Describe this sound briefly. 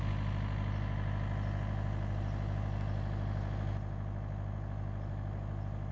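Engine idling steadily, a low even hum that dips briefly at a few points.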